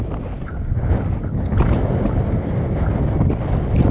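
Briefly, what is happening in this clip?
Wind buffeting an action camera's microphone: a loud, gusty rumble that rises and falls throughout.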